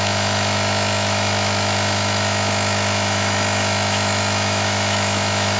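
Steady low electrical hum with a faint hiss behind it, unchanging and with no distinct clicks or knocks.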